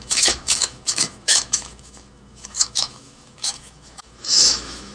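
A deck of oracle cards being shuffled by hand: a quick run of sharp card snaps for about two seconds, then a few scattered taps and a short swish near the end.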